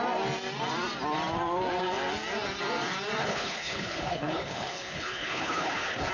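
Several 1/5-scale RC trucks' small two-stroke petrol engines revving up and down, overlapping, as the trucks race around the track.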